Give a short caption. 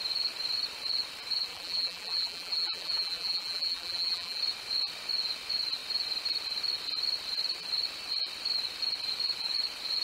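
Night insects, crickets, chirping steadily in an even, rapid, high-pitched rhythm.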